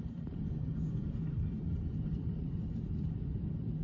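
Steady low rumble inside the cabin of a jet airliner taxiing after landing, with a constant low hum running through it.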